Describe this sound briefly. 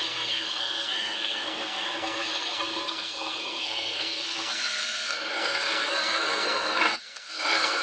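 Angle grinder grinding a block of welded mild steel, in short passes, its motor pitch sagging under load and recovering between passes.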